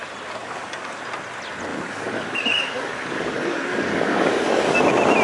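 Military convoy vehicles driving on a dirt road, engine and tyre noise growing steadily louder, with wind buffeting the microphone. A couple of short high chirps sound about two and a half seconds in and near the end.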